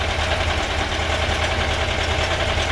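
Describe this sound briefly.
2-litre air-cooled VW flat-four engine running steadily at just over 2000 RPM, its ignition advance being checked with a timing light.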